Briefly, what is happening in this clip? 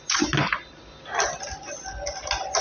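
Close-miked eating sounds: a slurp of noodle-soup broth from a spoon.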